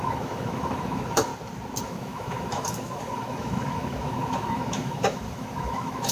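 Screwdriver working screws out of a Yamaha THR10 guitar amplifier's casing: about half a dozen small, sharp, irregular clicks and ticks, the loudest about one and a half seconds in, over a steady background hum.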